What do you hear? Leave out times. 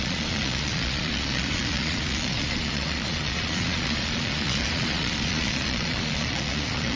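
Freight wagons (BOXN open wagons and BRNA flat wagons) rolling past on the track: a loud, steady rush of wheels on rails.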